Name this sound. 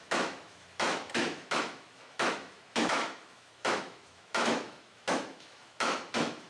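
hammering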